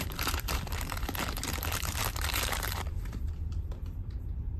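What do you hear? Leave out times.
Clear plastic wrapper around a small Minion figure crinkling and tearing open.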